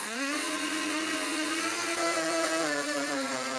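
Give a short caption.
Husqvarna two-stroke chainsaw at full throttle, cross-cutting a log into slabs. Its engine pitch sags and recovers again and again as the chain bites into the wood.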